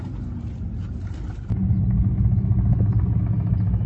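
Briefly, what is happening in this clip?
Distant offshore racing powerboat engine winding down.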